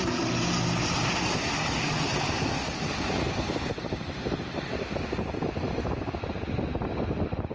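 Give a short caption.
High-wing twin-turboprop airliner on final approach passing low overhead.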